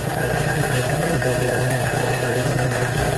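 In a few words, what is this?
outboard motor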